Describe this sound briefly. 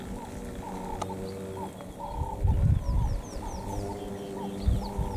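Dung beetles buzzing in flight: a low humming drone.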